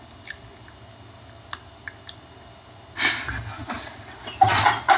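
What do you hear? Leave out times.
Near quiet with a couple of faint clicks.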